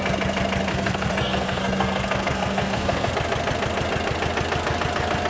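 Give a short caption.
An engine idling steadily, with a fast, even pulsing throughout.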